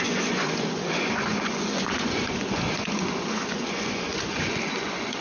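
Light wet snow or sleet pattering around the microphone, a faint even hiss with scattered small ticks, the sharpest about three seconds in.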